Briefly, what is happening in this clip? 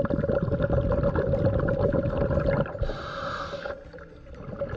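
Scuba diver breathing through a regulator underwater: two long, loud rumbling stretches of exhaled bubbles, with short hissing inhalations between them.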